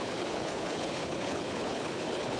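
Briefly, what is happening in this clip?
Skyranger microlight in flight: its engine and propeller drone steadily, mixed with a rush of air past the cockpit.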